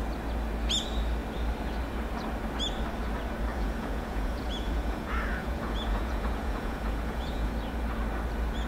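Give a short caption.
Small birds chirping.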